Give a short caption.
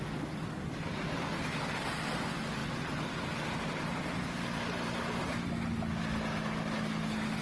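Small waves lapping and washing onto a sandy beach, with wind buffeting the microphone. A steady low hum runs underneath.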